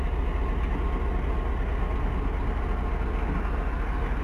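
GMCU-15 class diesel locomotive running as it shunts between tracks, a steady low rumble with even mechanical noise over it.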